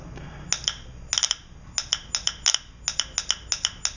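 Nissan Pathfinder automatic-transmission shift solenoid clicking open and closed each time the test probe touches its lead. About twenty sharp, irregular clicks, two to five a second, starting a little under a second in: the sound of a working solenoid.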